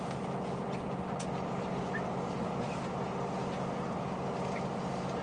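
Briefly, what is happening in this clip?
Steady low hum of a diesel limited-express railcar's engine, heard from inside the carriage, with a few faint clicks.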